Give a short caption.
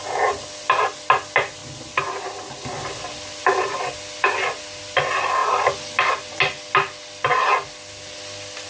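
Chopped onions and garlic being scraped off a wooden chopping board with a knife into hot oil and butter in a stainless steel roasting pan, with a run of sharp knife taps and scrapes.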